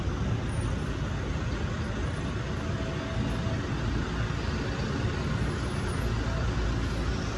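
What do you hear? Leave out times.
Steady background noise of road traffic: an even low rumble with hiss, no single vehicle standing out.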